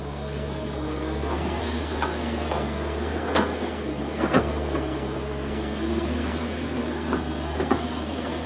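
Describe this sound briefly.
Kobelco SK210LC hydraulic excavator's diesel engine running steadily, its pitch stepping up and down as the hydraulics take load while the bucket digs and lifts soil. Scattered sharp knocks from the bucket and clods of earth and stone.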